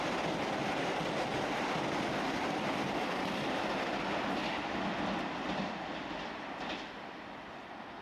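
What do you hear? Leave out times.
Keisei electric commuter train passing through the station at speed: a steady rumble with the wheels clacking over the rail joints.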